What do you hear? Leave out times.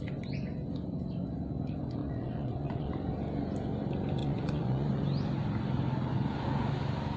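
Puppies suckling at their mother's teats.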